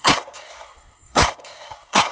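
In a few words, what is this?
pistol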